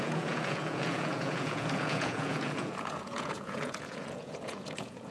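Rolling suitcase wheels rumbling over a concrete sidewalk, with scattered clacks and footsteps, growing fainter as it moves away.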